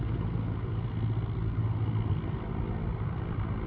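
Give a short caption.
Mi-17-type military transport helicopter running on the runway, engines and rotors turning steadily.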